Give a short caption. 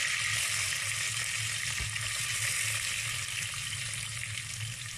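A low steady hum with a few light clicks.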